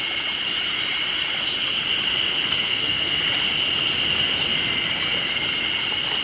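Insects buzzing in chorus: a steady high-pitched drone that neither pauses nor changes.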